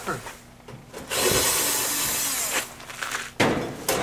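Sheet-metal panels of a clothes dryer scraping against each other in a steady scrape of about a second and a half, followed by a sharp metal clank.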